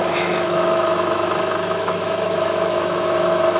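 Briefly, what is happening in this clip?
Workshop machine noise.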